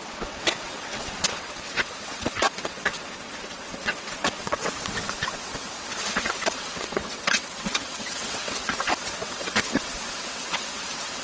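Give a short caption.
Sliced onions frying in a large metal frying pan: a steady sizzle with frequent sharp pops and crackles.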